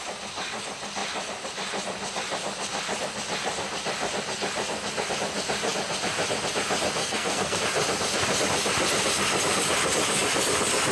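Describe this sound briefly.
LBSC Terrier steam tank engine W11 Newport working a train past.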